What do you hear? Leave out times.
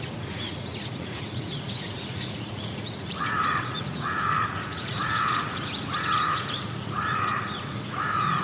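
Rushing water of a snow-banked cascading waterfall under a continuous chorus of small birds chirping.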